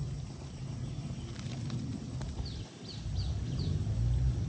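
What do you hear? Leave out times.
Rural outdoor ambience: a low wind rumble on the microphone, with scattered short high bird chirps and a faint steady high tone.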